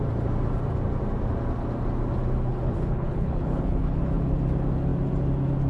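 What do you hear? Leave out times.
Steady low rumble of a moving vehicle's interior.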